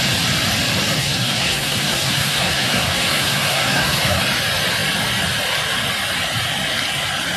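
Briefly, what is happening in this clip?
Steady rushing of running water from a forest stream.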